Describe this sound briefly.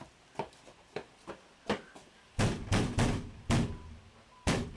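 Fist pounding hard on a glass-paned storm door.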